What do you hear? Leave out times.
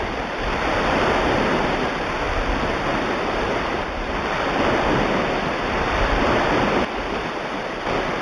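Recorded ocean surf: waves rolling in and washing back.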